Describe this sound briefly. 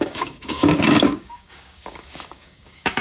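Parts of a self-cleaning robot vacuum base being handled: irregular clicks, knocks and rubbing.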